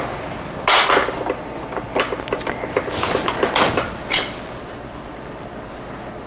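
Tilt-head stand mixer being opened: one sharp click about half a second in as the head is raised, then lighter clicks and knocks as the beater attachment is unlatched and pulled off the drive.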